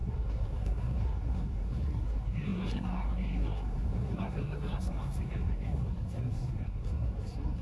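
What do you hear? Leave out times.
Steady low rumble of a car's engine and tyres heard from inside the cabin while driving on a paved road. Low voices of people talking come and go at a few points.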